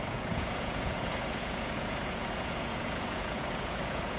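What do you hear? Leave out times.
Steady rumble of road vehicles idling and moving.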